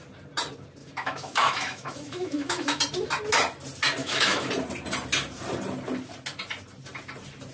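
Clatter of dishes, pots and metal utensils while food is served at the kitchen stove: a string of irregular clinks and knocks, the sharpest about one and a half seconds in.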